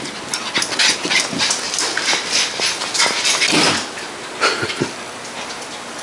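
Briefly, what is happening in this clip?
A dog panting in short, irregular breaths.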